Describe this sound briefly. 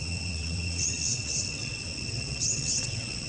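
Forest insects droning steadily at a high pitch.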